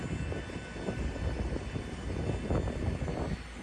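Boeing 737-800 cabin noise while taxiing after landing: the steady rumble of the CFM56 jet engines at low power, with louder uneven rumbling a little past halfway.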